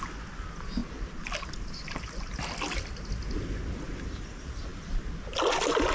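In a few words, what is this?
fish splash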